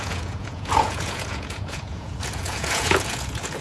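Light knocks and rustling from a car brake rotor and its plastic wrapping being handled, over a steady low hum. There are three faint knocks, the last and sharpest near the end.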